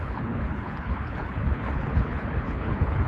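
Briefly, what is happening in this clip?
Footsteps of someone walking on a concrete sidewalk, with irregular low thumps from the handheld camera jostling as he walks, over a steady background hiss.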